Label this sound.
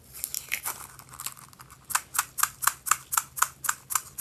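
scraping spatula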